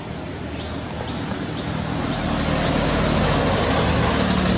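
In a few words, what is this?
vehicle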